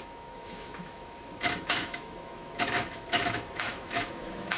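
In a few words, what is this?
typewriter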